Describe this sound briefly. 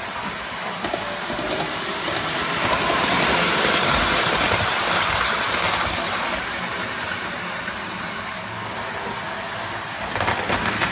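Model electric trains running on the track, a whirring, rattling run of motor and wheels that grows louder and fades as trains pass close by, several times over.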